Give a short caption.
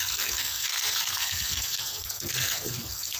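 Dry, brittle corn stalks and leaves rustling and crackling as someone pushes through a cornfield, brushing against the phone.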